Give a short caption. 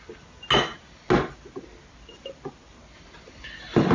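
Zippo lighter with a butane insert being handled: a few sharp metal clicks and clacks.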